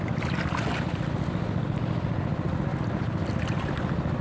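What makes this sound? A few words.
wading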